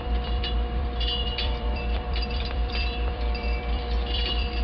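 Strands of flattened bottle caps hanging from a wire ring, clinking and tinkling against each other in many small scattered clinks as the hanging piece is handled. Under them runs a steady low electrical hum.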